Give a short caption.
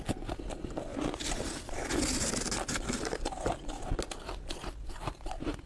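Close-miked crunching and chewing of powdery white ice, a dense, continuous run of rapid crisp crunches with no pauses.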